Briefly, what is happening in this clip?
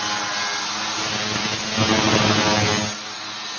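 Abrasive cut-off saw grinding through square metal tubing, its motor whining high.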